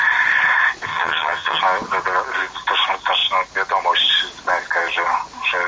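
Speech only: a man's voice talking over a telephone line, thin and cut off in the highs.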